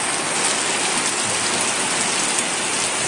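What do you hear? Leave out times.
Heavy rain falling steadily: a dense, even hiss of drops that stays constant throughout.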